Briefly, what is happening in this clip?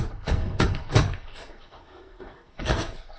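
Footsteps on a rotten wooden floor with exposed joists.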